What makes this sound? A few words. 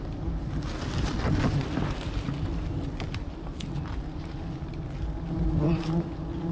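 bees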